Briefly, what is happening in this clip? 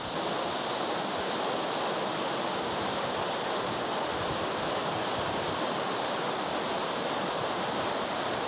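Waterfall in full flow.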